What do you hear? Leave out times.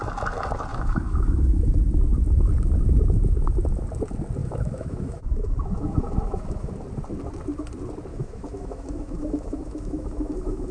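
Muffled underwater rumble and water noise picked up by an action camera held underwater.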